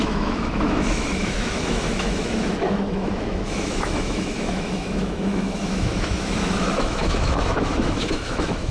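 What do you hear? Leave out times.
Mountain bike ridden fast on a dirt singletrack trail: tyres rolling on dirt under a constant rushing noise, with the frame and parts rattling and knocking over bumps and roots throughout.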